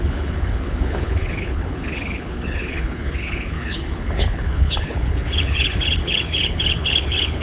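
Songbirds calling in the surrounding trees: a few short high chirps, then from about five and a half seconds in a fast run of repeated high notes, about four a second. A steady low rumble lies underneath.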